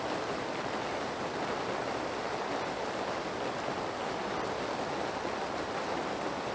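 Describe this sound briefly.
Steady rain noise: an even, unbroken hiss of falling rain with no single drops standing out.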